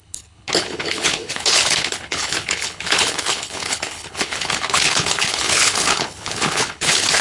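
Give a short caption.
Plastic courier mailer bag crinkling and tearing as it is ripped open by hand and a cardboard box is pulled out, in bursts of rustling.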